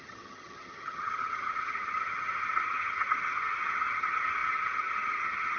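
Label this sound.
wakeboard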